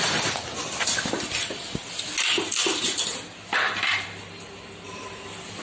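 Raw green papaya being cut on a boti, a curved iron blade fixed at floor level. A run of scraping cutting strokes through the papaya, with louder cuts in two pairs about two and a half and three and a half seconds in.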